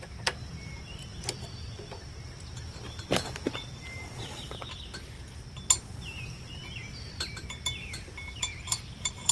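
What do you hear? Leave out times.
Metal clinks and clicks from a wrench and bolts on a small engine's ignition coil as its mounting bolts are taken out and the coil is handled.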